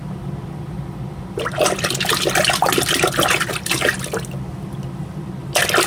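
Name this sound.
sink water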